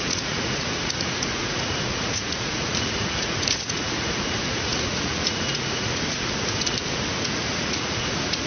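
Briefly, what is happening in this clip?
Steady hiss of heavy rain with scattered sharp ticks.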